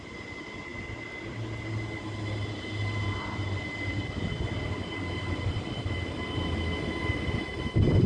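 NMBS Siemens Desiro ML (AM08) electric multiple unit approaching: a steady high whine over a low hum, slowly growing louder as it comes in. Near the end a sudden loud low burst of noise.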